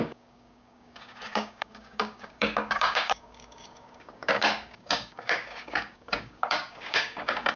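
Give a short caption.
3D-printed PLA enclosure parts being fitted together by hand: repeated plastic clicks, taps and knocks as clips snap onto the buckets and panels.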